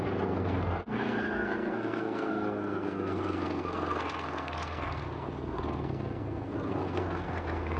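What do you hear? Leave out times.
Piston-engined aerobatic propeller aircraft flying past at a display.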